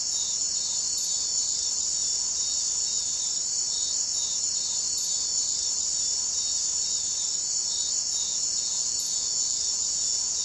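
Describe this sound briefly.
Steady, high-pitched insect trilling, like a cricket chorus, with an even repeating pulse and no change in level.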